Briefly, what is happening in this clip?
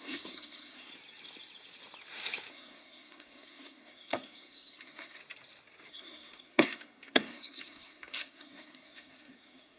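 Sticks and dry brush rustling, cracking and knocking as thin saplings are cut with a hatchet and the poles handled and dropped onto a pile.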